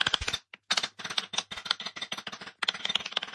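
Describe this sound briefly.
Repeated sharp knocks as a new wheel speed sensor is tapped down into a rear hub bearing assembly through a wooden block, seating it flush against the hub. A few scattered taps come first.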